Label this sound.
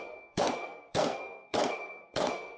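pistol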